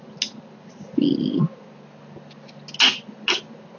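A woman's brief low murmured vocal sound about a second in. Near three seconds come a short sharp burst and a smaller one. Between them the room is quiet.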